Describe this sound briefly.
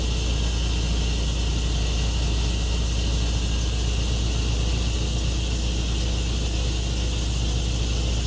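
Sawmill running steadily under power while sawing a catalpa log: a constant low engine drone with a steady hiss above it, unchanging throughout.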